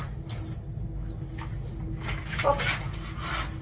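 Kitchen handling sounds: a few light clicks, then a longer rustling scrape about two and a half seconds in, under a woman's brief 'oh'. A faint steady hum runs beneath.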